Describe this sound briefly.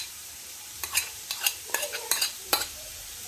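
Metal spoon scraping and clicking against small bowls while scooping sticky mustard onto raw chicken pieces: a run of irregular short clicks and scrapes.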